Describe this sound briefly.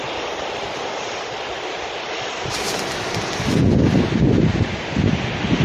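Ocean surf breaking with a steady wash of noise.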